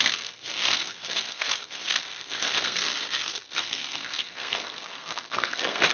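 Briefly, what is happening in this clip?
Thin plastic food bag crinkling and rustling as it is shaken and kneaded by hand, tossing boiled potato cubes in corn flour to coat them.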